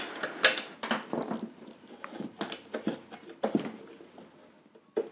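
Handling noise: irregular light clicks and scrapes of a 3D-printed plastic support being fitted against a 3D printer's control box while a screw is done up by hand. The noises thin out toward the end, with one last click near the end.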